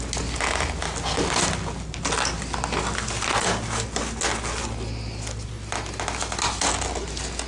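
Hands working a plastic-cased tactical computer loose from a nylon vest: fabric rustling and crinkling with scattered small clicks and scrapes as the elastic restraints are pulled free.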